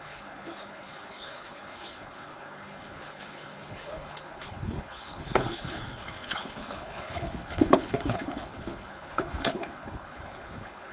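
Irregular sharp clicks and knocks as the metal parts of a Toyota 2E engine's Aisan carburetor are handled and set against a wooden table. They start about four and a half seconds in over a steady low hum.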